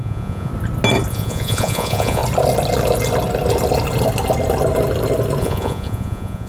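Wine being poured from two bottles into stemmed wine glasses, a steady splashing pour, with one sharp ringing clink about half a second in.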